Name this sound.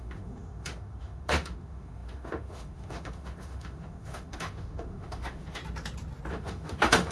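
plastic trim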